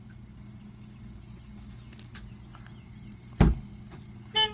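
A single sharp knock about three and a half seconds in, from a hand bumping the camera as it reaches toward it. A brief high-pitched chirp follows about a second later, over a steady low hum.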